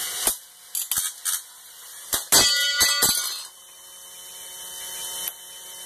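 Spinning drum weapon of a 3D-printed antweight combat robot striking a sheet-metal wedge: a string of sharp knocks and clanks with a metallic ring, the heaviest a little under halfway through. The high whine of its belt-driven brushless weapon motor runs underneath.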